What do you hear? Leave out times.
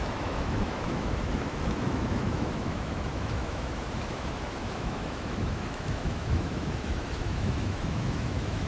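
Steady rushing noise of riding a bicycle along a gravel path beside a fast mountain river: wind buffeting the microphone, tyres on gravel and rushing water blended together.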